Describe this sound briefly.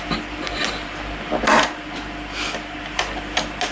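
Small clicks and taps of drag washers and the spool of a Shimano Ultegra XTD carp reel being handled and seated by hand.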